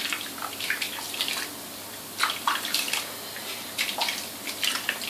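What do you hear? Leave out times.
Hands splashing and scooping soapy water over a guinea pig in a bidet basin: irregular small splashes and drips that come in short clusters.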